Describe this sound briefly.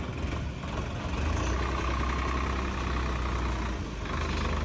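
Swaraj 855 FE tractor's three-cylinder diesel engine running as it is driven down steel loading ramps off a trailer.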